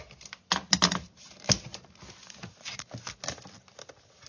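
Irregular plastic clicks and knocks from cable connectors being worked loose by hand from a Bosch dishwasher's control board. The loudest are a cluster about a second in and a sharp click a little later.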